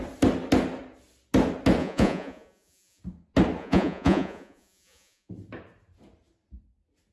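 Rubber mallet knocking a plank of flooring into place on a plywood subfloor: sharp knocks in quick runs of three or four, with softer knocks toward the end.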